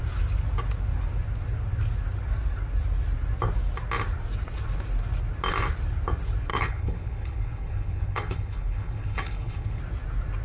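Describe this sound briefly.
A sheet of origami paper rustling and crackling as hands fold and crease it on a table, in scattered short crisp strokes over a steady low hum.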